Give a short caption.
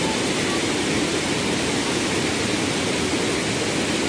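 Waterfall rushing steadily: an even, unbroken wash of water noise.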